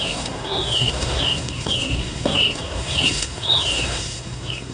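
Attwater's prairie-chicken chicks peeping over and over: short, high calls that rise and then fall, about two a second.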